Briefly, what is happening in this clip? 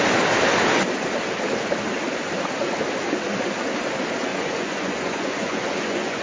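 Steady rush of flowing river water.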